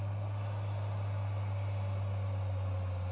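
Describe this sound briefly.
Off-road 4x4 engine running steadily at an even pitch, with no revving.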